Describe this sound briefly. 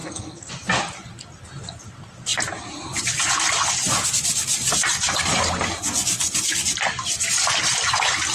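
A plastic-bristled brush scrubbing a pet turtle's shell in a basin of water.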